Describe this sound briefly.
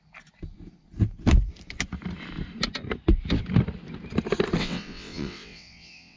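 Birds singing in woodland, with two spells of loud close rustling and knocking.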